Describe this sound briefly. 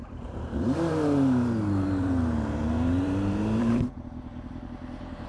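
Yamaha Fazer 1000's inline-four engine pulling away from a standstill. Its pitch climbs, eases.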